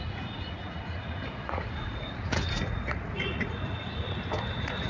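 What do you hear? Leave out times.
Slow, congested road traffic: vehicle engines and tyres running at low speed.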